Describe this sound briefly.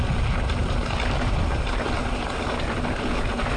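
Continuous wind rush on the camera microphone with a low rumble of tyres on a rough dirt track, as from riding a mountain bike.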